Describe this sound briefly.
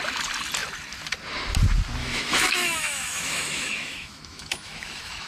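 Handling noise on a small fishing boat while a topwater lure is reeled in: scattered sharp clicks and knocks.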